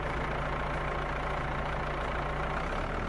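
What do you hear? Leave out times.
Tractor engine idling steadily.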